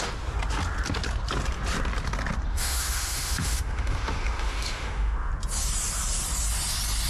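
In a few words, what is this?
spray can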